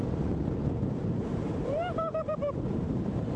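Wind buffeting the microphone at speed on a downhill skateboard run, a loud, steady rush. About one and a half seconds in, a brief high-pitched call rises, then repeats in quick short pulses.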